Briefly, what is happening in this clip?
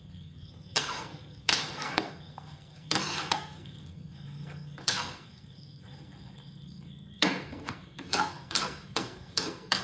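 Metal spatula and ladle scraping and clanking against a metal wok as glass noodles and vegetables are stir-fried, in irregular clusters of sharp scrapes and knocks with short pauses between. A low steady hum runs underneath.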